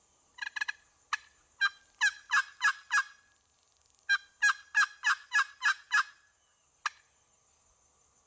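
Wooden box turkey call worked by hand, imitating hen turkey yelps. After a sharp click at the start and a few short single notes, it gives two runs of yelps, about five and then seven, roughly three a second, with a pause between the runs and one last note near the end.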